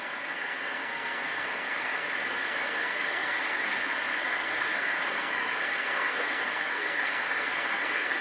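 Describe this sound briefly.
The Handley Page Victor K2's four Rolls-Royce Conway jet engines running, heard from inside the cockpit.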